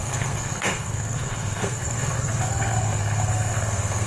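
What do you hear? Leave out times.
Wok of pako (fiddlehead fern) broth simmering on the stove, a steady bubbling hiss with a low hum.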